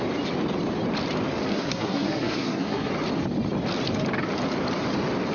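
Wind buffeting the camera microphone and mountain-bike tyres rolling fast over a hard-packed dirt trail. The rush is a steady roar with scattered small clicks and rattles from the bike.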